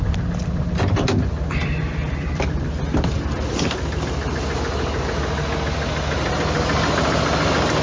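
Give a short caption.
A 2001 Dodge Ram B3500 van's natural-gas engine idling steadily.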